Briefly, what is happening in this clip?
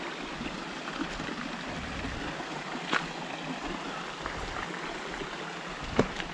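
Shallow mountain stream running over rock steps, a steady rush of water, with about three short sharp knocks.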